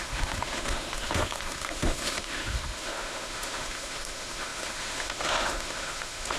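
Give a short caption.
Ice axe picks swung into the ice of a frozen waterfall.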